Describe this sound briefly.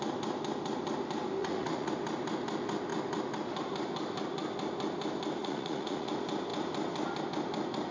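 Hydraulic breaker on an excavator arm hammering its chisel into a brick wall: a rapid, even stream of blows that runs without a break.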